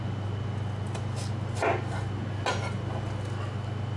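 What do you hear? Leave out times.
Chef's knife slicing through a large onion and knocking down on a wooden cutting board: a few sharp, separate chops at uneven intervals, some louder than others.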